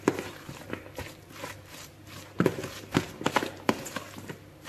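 A utensil stirring a thick, moist filling in a plastic bowl: irregular light taps and clicks against the bowl, a few a second, with soft scraping between.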